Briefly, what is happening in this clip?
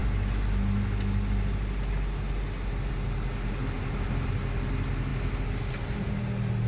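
Car engine and road noise heard from inside the cabin as the car drives slowly through a flooded street.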